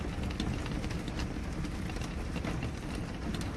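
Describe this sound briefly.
Steady rain on a window pane: scattered drops ticking on the glass over a low, steady rumble of the downpour.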